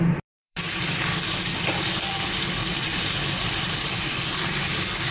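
Chopped onion, curry leaves and dried red chillies sizzling steadily in hot oil in a kadai: the tempering (thalippu) for sambar. The sound cuts out briefly about half a second in before the sizzle starts.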